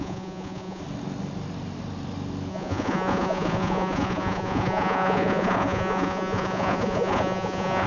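Airliner passing overhead: a steady low drone, then the engine noise swells into a loud, uneven rush about two and a half seconds in and stays loud.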